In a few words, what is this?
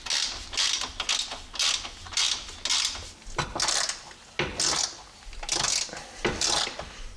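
ratchet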